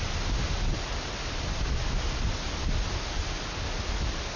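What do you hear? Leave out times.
Water pouring over the low spillway of Stroudwater Falls onto rocks.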